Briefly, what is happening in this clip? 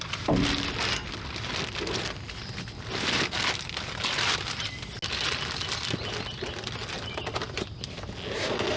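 Plastic bag crinkling and rustling in irregular crackles as a new brake rotor is unwrapped from it and its cardboard box.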